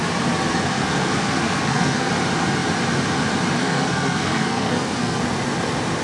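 Steady rushing of the forced-air cooling blower on a 3CX6000A7 6-meter linear amplifier, running while the amp is keyed with a carrier.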